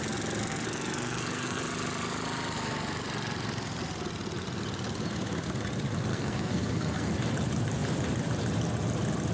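Wheel Horse garden tractor engines running at low speed as one tractor pulls away and another drives up, the low engine rumble growing slowly louder through the second half.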